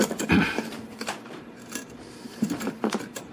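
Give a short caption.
Irregular metallic clicks, taps and rattles of locking pliers and a clamping jig being handled, with the steel wire rope rubbing as it is pulled and adjusted through the ferrule.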